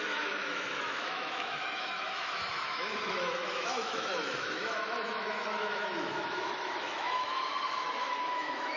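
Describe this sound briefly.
Many children's voices chattering and calling out at once, overlapping, with no single clear speaker.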